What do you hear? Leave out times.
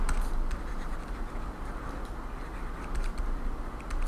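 Pen writing by hand: light scratching strokes with a few small taps, over a low steady hum.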